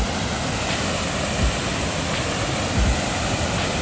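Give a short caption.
Waterfall pouring over rocks into a pool below, a steady rush of white water.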